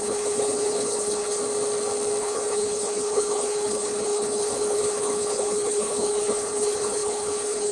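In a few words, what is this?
milling machine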